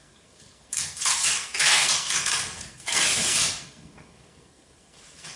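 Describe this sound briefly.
Hands handling a metal wall-lamp fitting against a brick wall.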